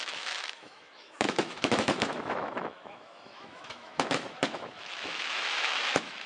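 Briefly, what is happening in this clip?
Fireworks display: dense, continuous crackling and bangs from bursting shells and rising comets.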